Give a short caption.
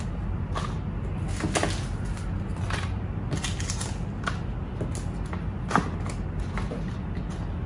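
Small foil seed sachets crinkling and tapping as they are handled and dropped into paper plant pots: scattered light clicks and rustles.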